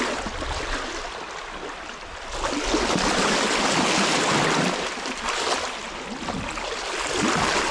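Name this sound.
water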